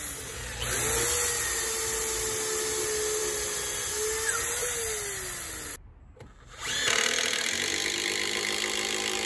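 Corded electric drill driving a lag bolt into a wooden workbench rail: its pitch falls as it slows near the start, then it runs steadily for about four seconds and slows to a stop again. After a short break, a battery-powered drill runs steadily at the bolt.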